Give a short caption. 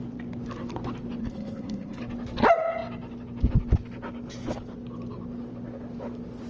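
Samoyed puppy barking.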